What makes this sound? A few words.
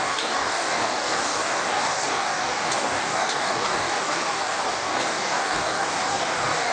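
rain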